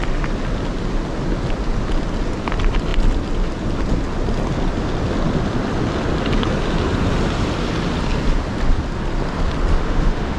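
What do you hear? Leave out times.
Bicycle tyres rolling and crunching over a loose gravel road on a descent, with wind rushing over the microphone and frequent sharp clicks of stones and the bike rattling.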